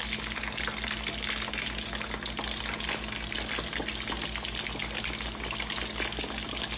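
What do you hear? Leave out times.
Marinated chicken pieces deep-frying in hot oil in a wok: a steady, dense crackle and sizzle of bubbling oil.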